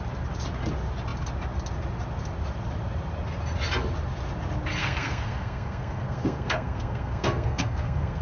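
Hand handling noises of controller wires being pulled and worked inside a steel pellet grill: scattered light clicks and a brief rustle about four and a half seconds in, over a steady low background hum.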